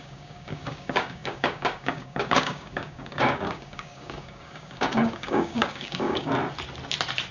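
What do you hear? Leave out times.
Irregular plastic clicks, rattles and knocks of hands pressing a power cord into a plastic cable floor ramp and shifting the ramp on a table.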